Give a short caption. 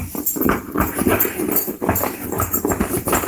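A French bulldog gnawing on a bone.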